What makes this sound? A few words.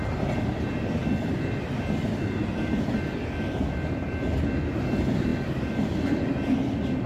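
freight train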